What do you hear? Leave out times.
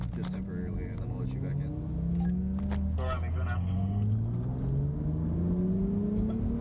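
Car engine heard from inside the cabin, rising in pitch as the car accelerates, with several upshifts where the pitch drops suddenly.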